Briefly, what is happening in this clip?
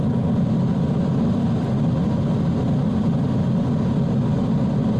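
Steady cabin noise of a Boeing 777-200ER cruising: a loud, even rush of engine and airflow noise.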